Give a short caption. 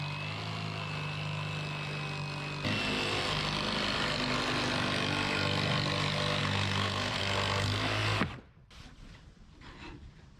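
A power tool cutting wood, heard in several short cut-together takes. In one early take the motor's pitch sweeps as it changes speed.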